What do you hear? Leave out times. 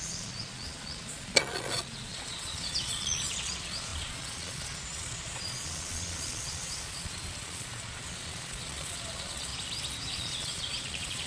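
Chopped tomatoes and peppers sizzling in a pan over wood-fire embers, with birds chirping.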